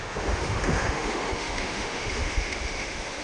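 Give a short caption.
Small waves lapping steadily on a sandy shore, with wind gusting on the microphone.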